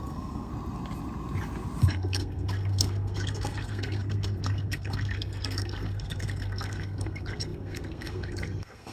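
Water dripping and splashing into a plastic wash basin of dishes, with irregular small drips and clinks, over a low steady hum; the sounds stop suddenly just before the end.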